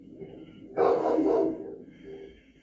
Sound effects > Animals
ANMLDog-Samsung Galaxy Smartphone, CU Aggessive Dog Barks, Snarls, Inside Window Nicholas Judy TDC
Aggressive dog barks and snarls outside a window at interior perspective. Performed by Brionna's dog, Avery.